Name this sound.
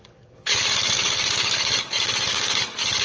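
airsoft gun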